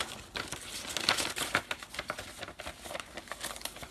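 Paper and packaging rustling and crinkling in a series of short crackles as items are handled and moved aside.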